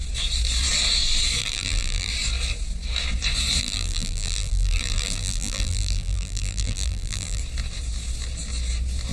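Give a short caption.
Sheets of paper handled and laid down.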